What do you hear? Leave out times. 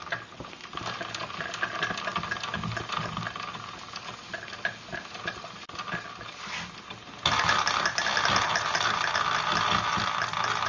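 Wilesco live-steam tractor running slowly: a steady hiss and sizzle of steam with soft, irregular low chuffs from the chuffer in its exhaust stack and the clatter of its noisy stamped metal gears.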